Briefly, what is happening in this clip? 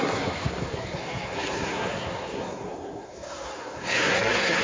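Small sea waves washing onto the beach, with wind rushing over the microphone.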